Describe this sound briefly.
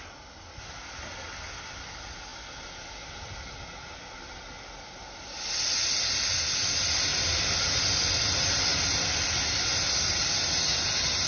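Steam hissing from LMS Stanier 2-6-0 No. 13268, a steam locomotive.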